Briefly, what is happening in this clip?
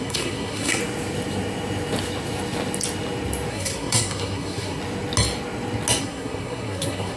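Metal spoon and fork clinking and scraping against ceramic plates, in irregular clusters of sharp clicks while food is scooped up, over a faint steady hum.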